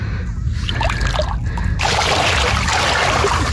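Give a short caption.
Shallow water splashing and fizzing around a camera held at or under the surface.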